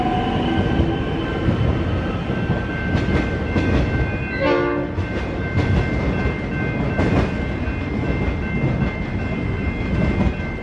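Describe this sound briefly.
Electric suburban passenger train (High Capacity Metro Train) pulling out and running away over the track.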